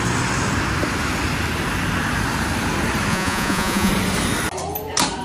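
City road traffic: cars driving past with steady road noise. About five seconds in, the noise drops and there is a single sharp click.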